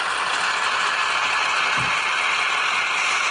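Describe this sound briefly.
ESU LokSound sound decoder in a KATO N scale E5A diesel locomotive, playing diesel engine sound through its small onboard speaker as the train runs.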